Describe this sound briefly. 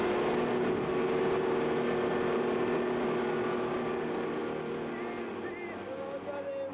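Outboard motor of a small open boat running steadily under way at speed, with a steady rush of wind and water noise.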